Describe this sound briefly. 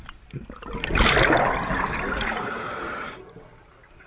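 Scuba diver breathing through a regulator underwater: a hiss on each inhale and a rush of bubbling exhaust on each exhale.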